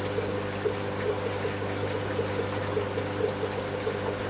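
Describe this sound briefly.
Marine aquarium's water circulation: a steady pump hum under a continuous trickle and splash of moving water, with small irregular splashes throughout.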